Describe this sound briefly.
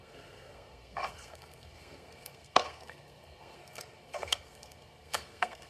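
Wet squelches and soft slaps of hands rubbing a mustard and seasoning coating into raw flounder fillets on a wooden cutting board.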